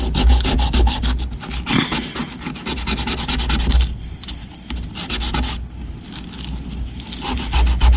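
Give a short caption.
A small wooden craft-stick piece is hand-sanded on a sanding pad.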